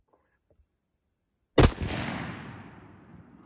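A single rifle shot about one and a half seconds in, fired at a feral hog, followed by a long echo that dies away over about two seconds.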